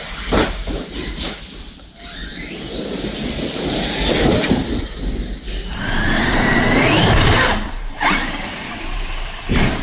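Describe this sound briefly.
Hobao Hyper MTX electric RC monster truck on 8S power, its brushless motor whining up and down in pitch as it is driven hard in bursts.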